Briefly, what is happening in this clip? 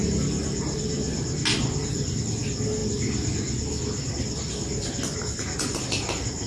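Crickets chirping steadily in a continuous high-pitched chorus.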